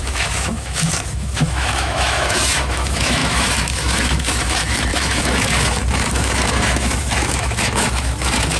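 Butter paper (baking parchment) crinkling and rustling as it is handled, with irregular crackles throughout.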